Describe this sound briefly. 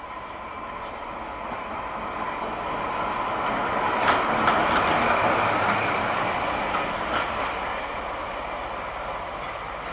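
British Rail Class 14 diesel-hydraulic locomotive D9516 passing close by, its Paxman Ventura diesel engine running.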